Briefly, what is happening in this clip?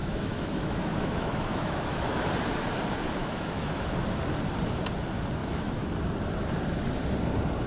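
Steady rushing of wind on the microphone mixed with sea noise, with no distinct engine tone.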